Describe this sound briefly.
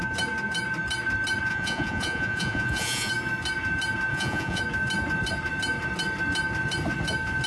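McKenzie & Holland teardrop level-crossing bell ringing in rapid, even strokes with a clear two-pitched ring, over the rumble of an electric suburban train passing over the crossing.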